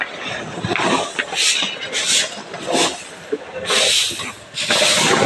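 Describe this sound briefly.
Grain being raked and swept across a concrete drying floor: dry, gritty scraping.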